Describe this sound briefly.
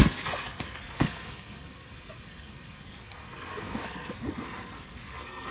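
Splashing in shallow muddy water as a young elephant swings a tyre inner tube through it.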